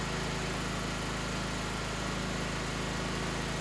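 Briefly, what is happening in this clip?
Tractor engine running at a steady speed, an even drone with no change in pitch or level.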